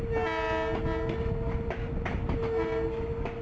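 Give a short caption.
Moving train's coaches rumbling and clattering over the rails, while the locomotive's horn sounds: a brief toot.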